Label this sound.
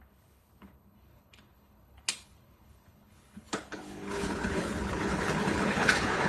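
blender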